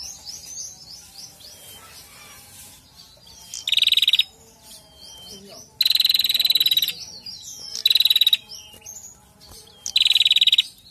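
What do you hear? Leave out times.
Male prenjak calling.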